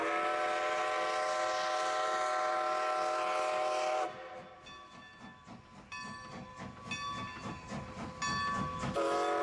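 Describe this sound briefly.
A steam locomotive working hard with a passenger train, its exhaust chuffing in a steady beat.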